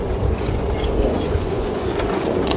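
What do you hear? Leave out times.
Front of a blocky Etna lava flow advancing: the cooling crust cracks and clinks like breaking glass over a low rumble.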